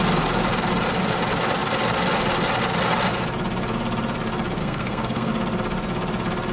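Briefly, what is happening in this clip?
Steady mechanical hum of workshop machinery running, with a light repetitive knocking.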